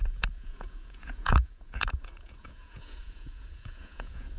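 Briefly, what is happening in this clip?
Snowboard sliding on snow.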